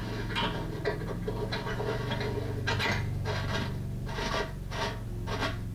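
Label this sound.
metal parts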